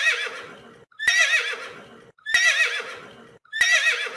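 Horse whinnying: four identical neighs, each with a wavering, quavering pitch that starts abruptly and trails off over about a second, repeated about every 1.3 seconds with brief silences between.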